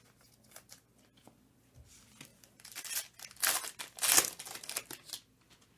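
Foil wrapper of a sealed trading-card pack being torn open and crinkled by hand: faint handling clicks at first, then a run of crackly tearing from about two and a half seconds in, loudest near the middle.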